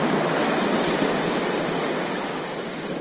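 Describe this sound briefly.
Small waves washing up over the sand at the water's edge and drawing back.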